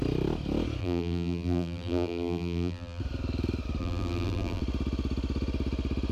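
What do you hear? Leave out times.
Dirt bike engine close to the microphone, revving unevenly on and off the throttle.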